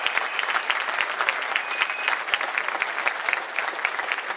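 Audience applauding: many people clapping hands, dense and steady.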